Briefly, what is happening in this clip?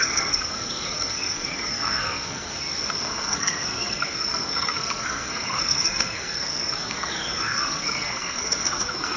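Dawn chorus: many birds calling and singing at once in short chirps and whistles, over a steady high-pitched trill.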